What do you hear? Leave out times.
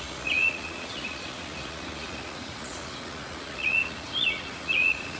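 A small bird chirps in three bouts of quick, high notes.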